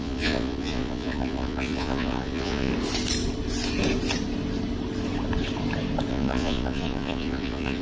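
Two young monkeys chewing apple slices: soft chewing with many small scattered clicks over a steady low hum.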